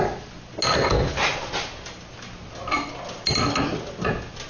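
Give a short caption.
Steel sockets and an LS rocker arm with its brass trunnion clinking and clicking against each other and a bench vise as they are set between the jaws.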